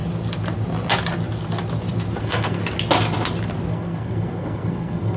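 A strip of foil duct tape being handled and pressed onto a book page: scattered crinkles and sharp clicks, the loudest about half a second in, with a small cluster around the middle.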